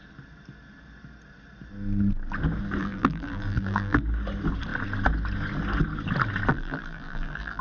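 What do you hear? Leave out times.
Front-loading washing machine drum turning during a wash, heard from inside the drum: water and wet laundry sloshing, a low motor hum and repeated knocks as the camera housing and other objects tumble against the steel drum.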